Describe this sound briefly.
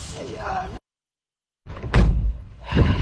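Speech from a phone live stream that cuts out to a short dead silence.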